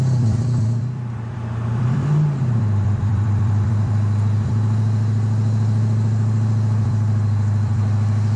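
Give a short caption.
Supercharged M113K V8 of a Mercedes CLK55 AMG heard from inside the cabin while driving.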